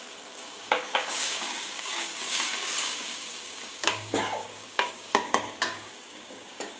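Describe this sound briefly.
Steel ladle stirring and scraping a thick onion-tomato masala in a stainless steel kadai, the masala sizzling as a little water goes into the hot pan.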